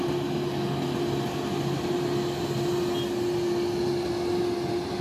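Grove GMK6300L all-terrain mobile crane driving along a road: its diesel engine runs steadily under an even wash of engine and road noise, with one constant hum.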